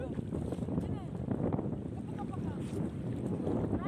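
Steady wind rumble on the microphone over sea water sloshing around waders, with faint voices.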